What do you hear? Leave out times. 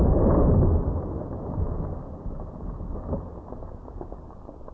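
Slowed-down audio of a Losi Tenacity RC truck driving off a dirt pile and backflipping: a deep, muffled rumble of its motor and tyres on dirt, lowered in pitch by the slow motion.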